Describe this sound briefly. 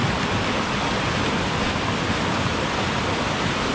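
River rapids: water shooting through narrow gaps between boulders, a steady rush of whitewater.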